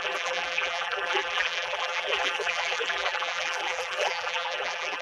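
Small shallow burn flowing steadily over stones, an even rush of running water.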